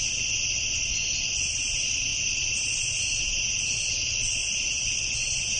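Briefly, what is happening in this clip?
Steady high-pitched chorus of night insects such as crickets, trilling continuously without a break.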